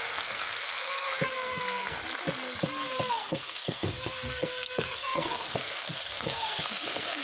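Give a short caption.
Chicken pieces and spices sizzling in hot oil in a black iron kadai, with a steady hiss. A spatula is stirring them, scraping and knocking against the pan many times.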